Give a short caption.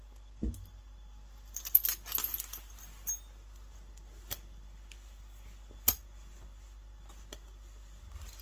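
Steel handcuffs and waist chain clinking and jingling in short scattered bursts as the cuffed hands move.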